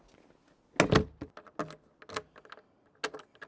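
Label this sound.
door lock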